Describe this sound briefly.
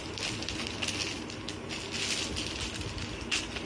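Plastic packaging being cut and unwrapped by hand: a courier bag and bubble wrap crinkling and rustling, with scissors snipping and irregular clicks and taps, a few of them sharper.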